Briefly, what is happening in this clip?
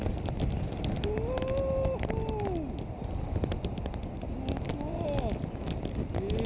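Strong wind buffeting the action camera's microphone in paragliding flight as the tandem wing is put into turns. Over it come several drawn-out vocal cries that rise and fall in pitch.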